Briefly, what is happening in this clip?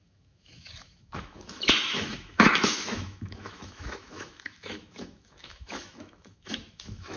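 Hands squeezing, stretching and folding a large mass of glossy slime: an irregular run of wet squelches, clicks and pops.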